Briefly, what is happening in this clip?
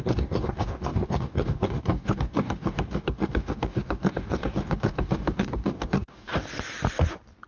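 Lamb being minced by hand with a large curved two-handled mincing knife (zırh) chopping on a wooden board: a few separate chops.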